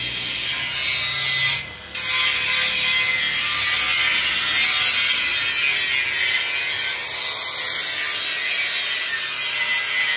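Arc-welding crackle on steel pipe, then, after a brief break under two seconds in, an electric angle grinder cutting steel pipe with a steady high-pitched grinding hiss.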